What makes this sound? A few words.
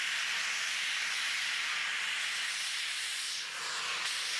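steam locomotive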